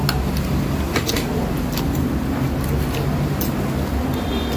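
Spoon and fork clicking and scraping against plates as people eat, a dozen or so short clinks scattered through, over a steady low hum.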